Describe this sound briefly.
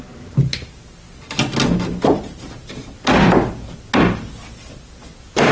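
Knotty pine tongue-and-groove paneling boards being slid and pressed into place against the wall by hand: a series of separate wooden knocks and thuds with some scraping between them.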